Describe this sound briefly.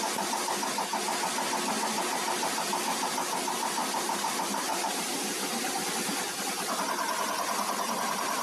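CR819 injector test bench running an automatic test on a Cummins EUI unit injector, its cam drive turning at 400 rpm with a fast, even ticking as the injector fires.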